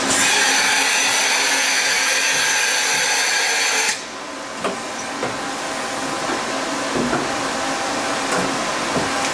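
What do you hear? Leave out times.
1984 Niigata HN50A CNC horizontal machining center running under power. A steady machine hum carries on throughout, with scattered light clicks.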